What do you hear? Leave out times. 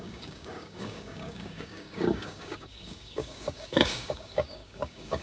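Domestic pigs grunting: a string of short, low grunts.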